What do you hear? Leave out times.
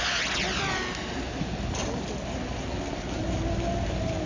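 Warehouse store ambience: a steady low hum and rumble of shopping carts rolling on a concrete floor under distant shoppers' voices.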